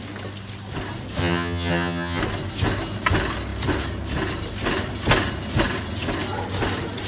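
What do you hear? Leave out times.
Gloved hands kneading a thick, oily çiğ köfte paste of bulgur, isot pepper and spices in a large metal bowl.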